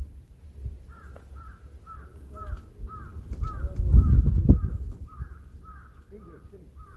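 A bird calling over and over, about two short calls a second, starting about a second in. A gust of wind rumbles on the microphone around the middle and is the loudest sound.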